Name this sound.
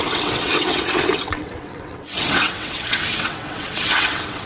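pouring water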